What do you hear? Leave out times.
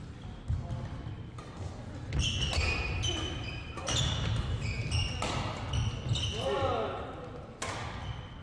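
Badminton doubles rally on a wooden indoor court: several sharp racket strikes on the shuttlecock among footfalls and many short high-pitched shoe squeaks, echoing in a large hall.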